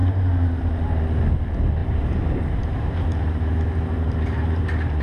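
Low, steady engine drone from the vehicle carrying the camera as it rolls at low speed. The drone wavers and shifts in pitch about two seconds in, then settles again.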